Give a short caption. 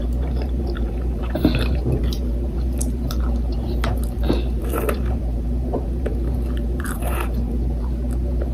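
Soft chewing and mouth noises of two people eating dinner rolls up close, scattered small clicks and smacks, over a steady low hum.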